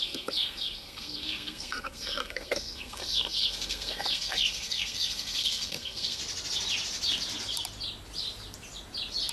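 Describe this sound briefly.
Many small birds chirping busily and without a break.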